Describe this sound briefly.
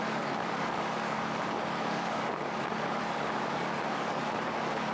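Jet boat running steadily at speed: a constant engine and jet-drive drone under the rush of its churning wake.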